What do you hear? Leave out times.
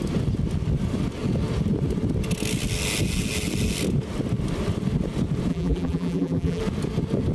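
Motorcycle engine running steadily under a ride, with wind buffeting the microphone.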